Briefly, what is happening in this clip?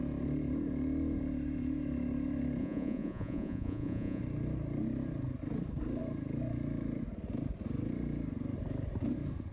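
Dirt bike engine running while being ridden along a trail, the revs rising and falling with the throttle.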